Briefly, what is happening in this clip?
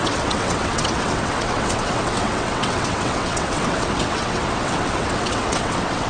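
Steady rain falling: an even hiss with many irregular sharp ticks of individual drops landing.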